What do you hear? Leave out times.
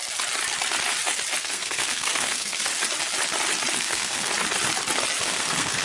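Fireworks fired in quick succession from a handheld rotating multi-barrel launcher: continuous crackling and popping.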